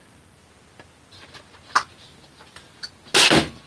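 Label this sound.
foam dart blaster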